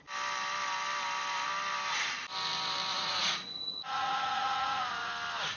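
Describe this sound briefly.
Small electric screwdriver driving hex screws into the suspension link mounts: four short runs of a motor whine, the later ones dropping in pitch as the screw tightens. A few light clicks come shortly before.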